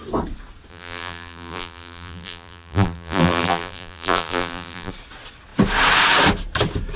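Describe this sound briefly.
Irregular knocks, thumps and scraping as building materials are handled and slid about in the cargo area of a small van.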